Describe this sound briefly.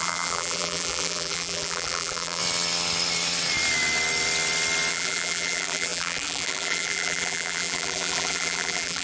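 DCK KRH20V-26 brushless cordless SDS rotary hammer drilling into a stone wall with a half-inch quad-tip bit.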